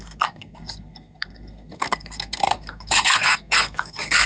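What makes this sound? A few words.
packaging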